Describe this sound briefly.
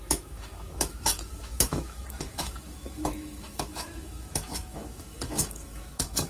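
Metal fork tapping and scraping on a stainless steel plate while pasta is picked up: many sharp, irregular clinks, some with a short metallic ring.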